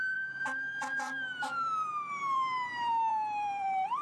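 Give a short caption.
Fire engine siren on a repeating wail.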